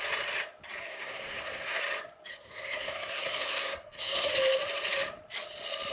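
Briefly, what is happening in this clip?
Wood lathe motor spinning up with a rising whine.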